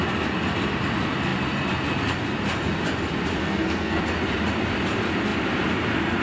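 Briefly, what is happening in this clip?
Freight train of covered steel-coil wagons rolling steadily past, a continuous rumble of wheels on rail with faint, scattered clicks.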